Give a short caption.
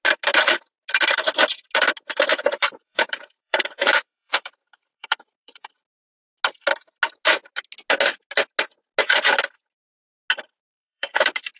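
A gasket scraper scraping old gasket material off the head-gasket face of a Briggs & Stratton overhead-valve cylinder head, in quick runs of short strokes.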